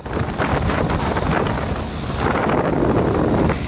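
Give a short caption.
Wind buffeting a phone microphone from a moving vehicle, over the low rumble of driving on a gravel road.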